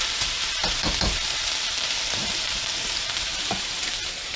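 Beef, green bean and oyster mushroom stir-fry sizzling steadily in a skillet, the released mushroom and vegetable liquid now cooked off so the food is frying again. A spatula knocks and scrapes against the pan a few times about a second in, with lighter scrapes later.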